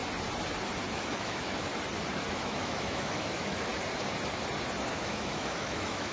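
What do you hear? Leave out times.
Muddy floodwater rushing down a gully in a steady, even torrent.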